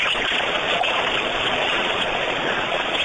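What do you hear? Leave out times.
Night chorus at a waterhole.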